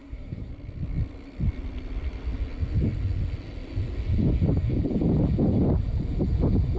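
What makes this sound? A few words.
wind noise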